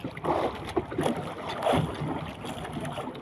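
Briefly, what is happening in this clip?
Wind and choppy sea water around a small outrigger boat, with wind buffeting the microphone in irregular gusts.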